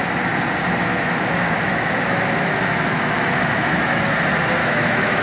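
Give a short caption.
Steady running noise of diesel-engined passenger trains standing at the platform.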